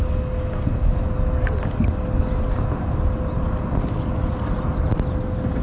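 Wind rumbling on the microphone of a kayak out on open water, with a faint steady high hum underneath. A sharp double click sounds about five seconds in.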